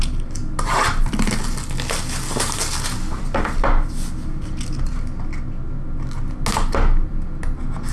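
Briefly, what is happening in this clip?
Packaging tearing and crinkling as hockey card boxes are opened, with scattered clicks and taps of cards in hard plastic holders being handled.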